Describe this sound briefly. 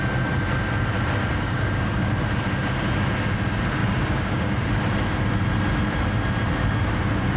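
Ashok Leyland truck's diesel engine running steadily at cruising speed, heard from the moving vehicle as a constant low drone mixed with road and wind noise.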